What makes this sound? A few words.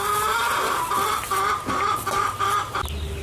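chicken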